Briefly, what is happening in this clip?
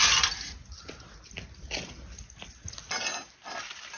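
A long-handled metal hoe raking and stirring glowing charcoal in a pit tandoor.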